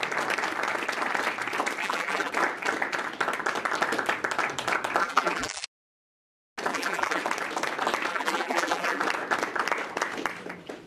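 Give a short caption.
Audience applauding, a dense patter of many hands clapping.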